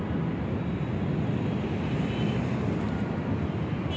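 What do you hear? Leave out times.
Steady city road traffic with vehicle horns honking several times.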